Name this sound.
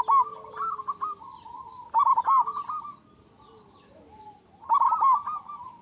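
zebra dove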